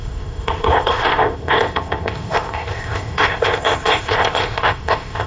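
Steel washer and nut clinking against the threaded end of a carriage bolt as they are fitted on by hand: two bursts of quick metallic clicks, about half a second in and again around three and a half seconds in.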